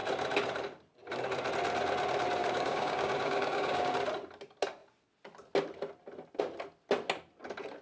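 Singer electric sewing machine stitching a seam through cotton fabric: a run of just over a second, a brief stop, then a steady run of about three seconds. After the motor stops, a string of light clicks and knocks.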